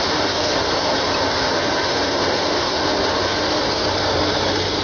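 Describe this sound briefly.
Caterpillar hydraulic excavator's diesel engine running steadily as it works.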